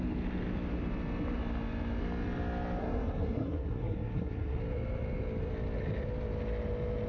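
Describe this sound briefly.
Aprilia Tuono V4 Factory's V4 engine at racing speed, heard from onboard. The pitch climbs hard under acceleration and falls away at gear changes and braking, over and over, with a steady rush of wind.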